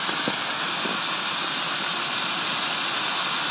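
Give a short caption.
DM-11 smoke pot burning, a steady hiss of smoke jetting from the canister with faint crackles.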